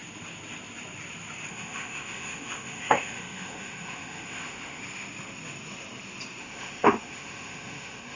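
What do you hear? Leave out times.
Steady high-pitched hiss of night insects chirring.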